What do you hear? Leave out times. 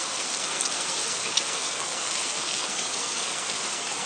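Steady, even hiss like light rain, with a few faint ticks.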